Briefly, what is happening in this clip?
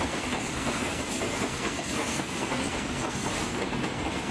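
A freight train of empty flat wagons rolling past, its wheels clacking steadily over the rail joints.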